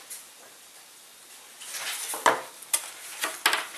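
Hand work at the bench while gluing the glider's wing roots: after a quiet stretch, a run of light clicks, taps and rustles from about halfway through.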